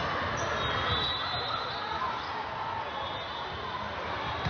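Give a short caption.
Indoor volleyball rally in a large, echoing gym: the ball being struck and bouncing, sneakers squeaking on the hardwood court, and a steady chatter of players' calls and spectators' voices.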